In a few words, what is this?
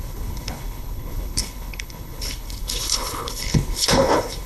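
pliers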